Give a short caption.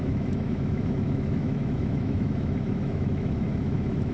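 Cabin sound aboard a 2007 MCI D4500CL coach bus: its Caterpillar C13 ACERT diesel engine running at a steady pitch, an even drone with a low hum and no rise or fall in revs.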